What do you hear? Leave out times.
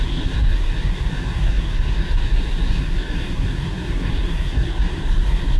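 Inside the cabin of a 2010 Subaru Impreza driving on a snow-covered road: a steady low rumble of engine and tyre noise.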